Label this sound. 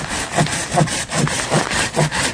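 hand saw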